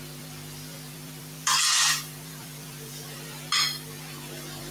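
Metal spoon against dishware: a half-second scrape just under two seconds in, then a single sharp clink near four seconds, while dots of purée are spooned onto a ceramic plate.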